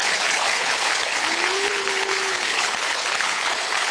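Audience applauding a children's stage play as it ends: steady clapping from a full hall.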